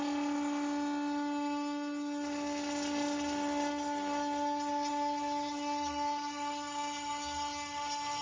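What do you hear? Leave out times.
CNC router spindle running at speed with a steady, high whine while its bit cuts a groove in a pine board.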